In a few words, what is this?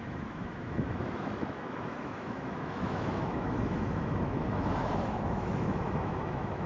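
jet engine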